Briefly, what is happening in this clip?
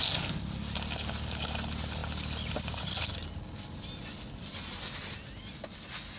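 Dry macaroni poured from a rustling plastic bag into a pot of hot broth, with crackling and splashing.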